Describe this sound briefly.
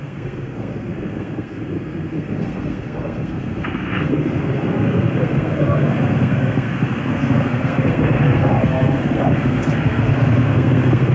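Distant rumble of the Space Shuttle's rocket exhaust heard from the ground, low and noisy, growing steadily louder.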